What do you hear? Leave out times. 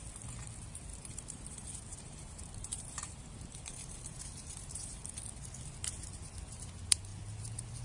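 Small twig-stove wood fire burning under a pot of water: a steady hiss with scattered crackles and snaps.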